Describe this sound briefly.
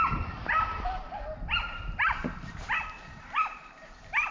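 Hunting dogs barking repeatedly on a wild boar hunt, about a dozen barks.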